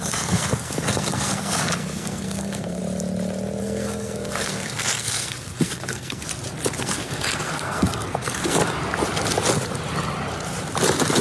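Paper slips rustling and crinkling, and broken phones clacking and scraping against each other as a hand rummages through a cardboard box of them, with a cluster of sharp clacks near the end. A low steady hum runs under the first half.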